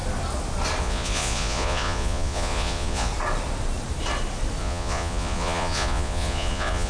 Buzludzha, Bulgaria, inside - Buzludzha, Bulgaria
Inside the monument of Buzludzha, a ruin of socialist architecture, the roof is incomplete, a lot of rubble lay around, swallows made their nests... the recording is rather quiet, the microphones stood on a remote place since the wind was quite heavy in this building on this peak of a mountain
Стара Загора, Бългaрия, 16 July 2019, ~13:00